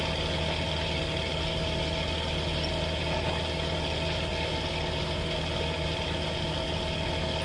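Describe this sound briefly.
Flight Design CTSW's Rotax 912 four-cylinder engine running steadily at taxi idle, propeller turning.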